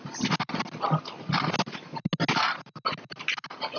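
Irregular bursts of scratchy rustling and scuffing from a person moving and dancing close to the microphone, with no steady beat.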